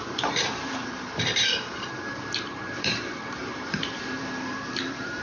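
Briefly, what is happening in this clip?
A metal fork clinking and scraping against a dinner plate while fries are picked up.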